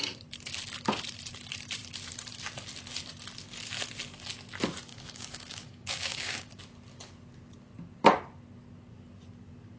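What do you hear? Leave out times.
Clear plastic wrapping crinkling and tearing as a boxed sharpening stone is unwrapped, with scattered sharp clicks and taps from handling the box and the stone's plastic case.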